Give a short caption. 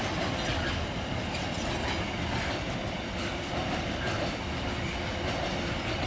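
Container freight train's wagons rolling past steadily, wheels clicking over the rail joints with a faint squeal from the wheels.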